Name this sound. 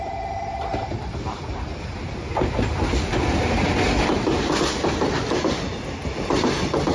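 freight train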